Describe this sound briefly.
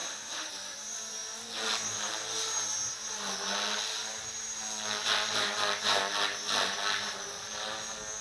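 Gartt 450L electric RC helicopter in 3D flight: a steady motor whine under the buzzing chop of its rotor blades.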